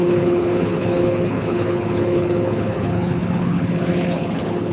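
Tractor engine running at a steady speed, an even hum that holds one pitch.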